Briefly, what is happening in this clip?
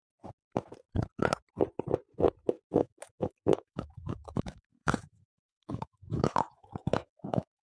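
Pieces of a clay pot being bitten off and chewed: a quick run of sharp crunches.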